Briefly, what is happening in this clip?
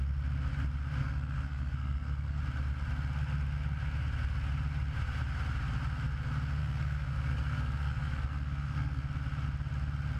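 Aeronca light plane's engine and propeller running steadily in flight, a loud, even drone heard from a camera mounted outside the airframe.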